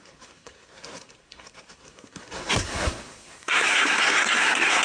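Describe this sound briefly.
A woman laughing hard in repeated bursts.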